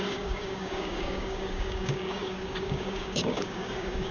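Honeybees buzzing in a steady hum over an open hive, with a couple of sharp clicks as the wooden frames are handled, a faint one about two seconds in and a louder one near the end.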